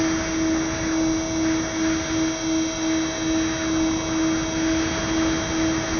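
Twin electric brushless motors and props of a Multiplex Twin Star II in flight, a steady droning tone that pulses a few times a second, over a hiss that swells and fades.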